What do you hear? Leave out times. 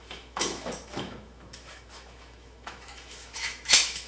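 Scattered knocks and clatter of wood and tools being handled.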